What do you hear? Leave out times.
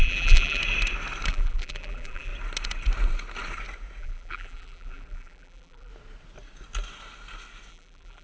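Skis sliding and scraping over firm snow on a fast downhill run, with wind rushing over the camera's microphone.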